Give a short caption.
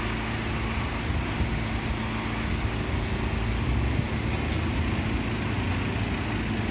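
Steady city traffic noise: a continuous low engine rumble and hum under a general street wash.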